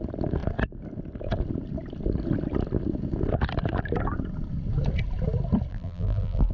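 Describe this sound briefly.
Water sloshing and gurgling around an underwater camera held just below the sea surface: a loud, uneven rush with many splashy bursts.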